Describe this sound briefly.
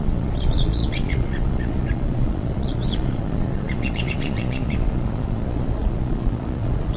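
Small songbirds calling in short chirping phrases.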